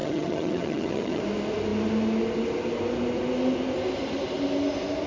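Two Transperth electric multiple-unit trains pulling away from the platform together. Their traction motors give a steady hum of several tones that shift slowly in pitch as the trains gather speed.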